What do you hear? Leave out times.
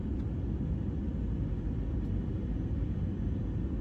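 Airbus A321 cabin noise on landing: a steady rumble of airflow and engines.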